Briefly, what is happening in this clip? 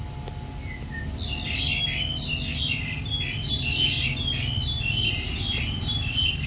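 A small songbird singing in two long runs of quick repeated chirping phrases.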